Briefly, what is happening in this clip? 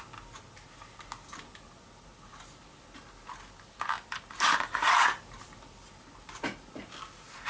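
Handling noise from a metal gas-blowback airsoft pistol and its magazine: scattered rubs and scrapes.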